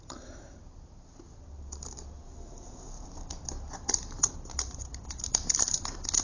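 Foil trading-card pack wrapper being handled and torn open: a run of quick crinkles and crackles that grows louder over the last few seconds.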